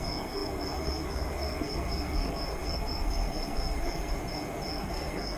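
A cricket chirping steadily, about four short high-pitched pulses a second, over a faint low rumble.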